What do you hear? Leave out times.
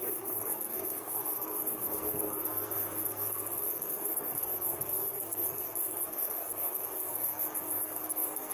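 Steady, rapidly pulsing high-pitched chirring of insects in the tussock, with a faint low drone of distant helicopters underneath.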